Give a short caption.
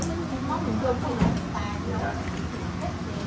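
Indistinct conversation around a dinner table.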